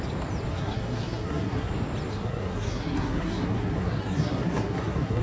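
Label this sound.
wind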